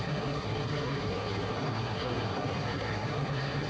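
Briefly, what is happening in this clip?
Steady running noise inside the cab of a moving diesel freight locomotive: engine drone and wheels rolling on the rails, with a constant hum underneath.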